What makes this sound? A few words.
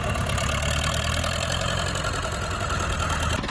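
tractor engine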